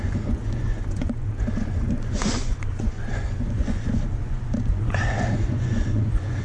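Mountain bike rolling downhill on a dirt trail: a steady low rumble of wind on the camera microphone, with the bike rattling and knocking over rough ground. Two brief louder rushes of hiss come about two and a half and five seconds in.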